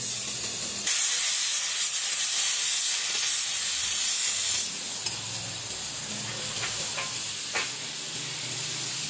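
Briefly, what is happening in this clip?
Gas welding torch flame hissing steadily while aluminium is welded.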